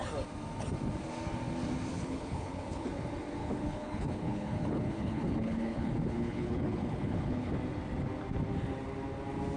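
Northern electric multiple unit moving through the station, its traction motors giving a steady whine made of several held tones over the rumble of wheels on rail.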